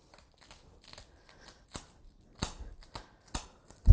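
A small knife slicing through spring onions onto a wooden cutting board, making a run of crisp, uneven cuts a few times a second. A louder, dull thump comes near the end.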